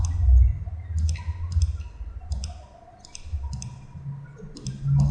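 Computer mouse buttons clicking: a series of short, sharp single clicks at irregular intervals, over a low background hum.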